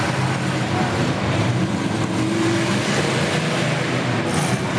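Engines of several demolition derby cars running together at once, a loud, steady, dense rumble.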